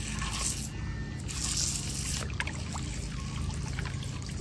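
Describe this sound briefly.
Shallow lake water lapping and trickling among shoreline rocks, a steady gentle wash, over a faint steady low hum.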